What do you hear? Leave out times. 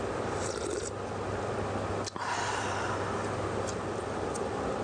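Spicy webfoot octopus and pork belly sizzling in a hot pan, a steady loud sizzle with a low hum underneath and a few light scrapes and clicks.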